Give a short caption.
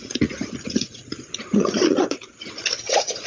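Hands handling cardboard packaging and a fabric drone carrying bag: irregular rustling, scraping and light knocks and clicks.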